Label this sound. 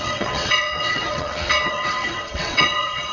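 locomotive bell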